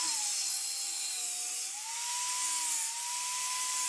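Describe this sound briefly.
Angle grinder cutting into a steel saw blade, to cut out a rough knife shape. The motor whines at a steady pitch over a loud hiss from the grinding.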